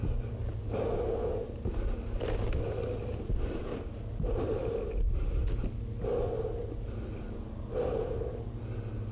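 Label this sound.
breathing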